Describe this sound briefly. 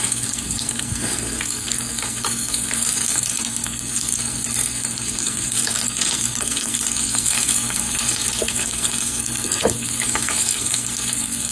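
Stir-fry of bean sprouts, cabbage, carrot and minced pork sizzling in a frying pan, a steady hiss with frequent small crackles.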